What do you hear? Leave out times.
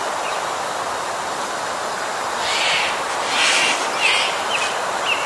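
A small bird chirping in short, repeated calls over a steady outdoor hiss.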